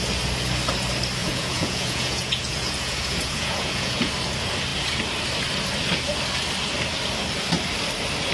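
Meat and broth boiling in a wok over a gas flame: a steady bubbling hiss with a few small scattered pops.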